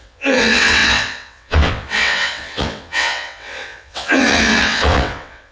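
A man breathing hard and gasping in loud, separate breaths during a strenuous plank exercise, some exhales voiced like groans. Two dull thumps land about two and five seconds in.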